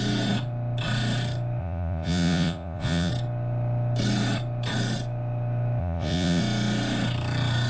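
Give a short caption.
A small bench-grinder motor hums steadily while a 1/4-inch twist drill, held in a drill-sharpening jig, is pressed against the grinding wheel in about nine grinding passes. Most passes are short.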